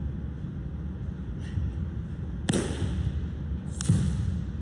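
A wushu athlete's stomps, landings and slaps during a changquan routine: two sharp impacts, one near the middle and a louder one about four seconds in, each with a short echo of the large hall. A steady low background noise runs underneath.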